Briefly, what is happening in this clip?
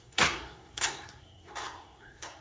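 Wire-mesh cage knocking and rattling.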